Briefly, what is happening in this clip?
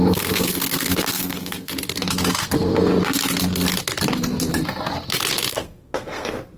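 US pennies clinking and sliding in a desktop coin pusher as coins drop through the peg board onto the pile and the pusher shoves it, over a low steady hum.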